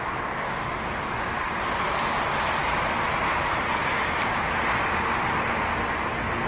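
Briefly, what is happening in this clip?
Freight train of Talbot hopper wagons hauled by an ET22 electric locomotive running past: a steady rolling noise of wheels on rail that slowly grows louder.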